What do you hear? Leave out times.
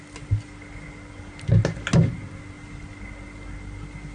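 Knocks and thuds from a blender jar being handled.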